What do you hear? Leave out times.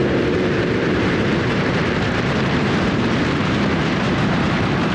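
Exhaust of a GMC Sierra 2500 HD's 6.6 L L8T gas V8 through a GM Borla system, heard right at the tailpipe tip as the truck gathers speed from about 50 to over 60 mph.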